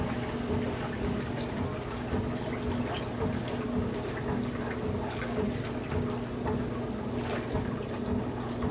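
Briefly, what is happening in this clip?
Maytag wringer washer agitating a load in soapy water: a steady hum from the machine under continuous sloshing and splashing of the wash water.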